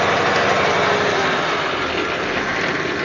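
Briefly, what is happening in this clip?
Dump truck's diesel engine running steadily.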